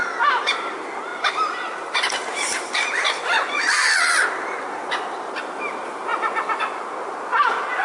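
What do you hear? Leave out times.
A flock of black-headed gulls calling, many harsh overlapping calls at once.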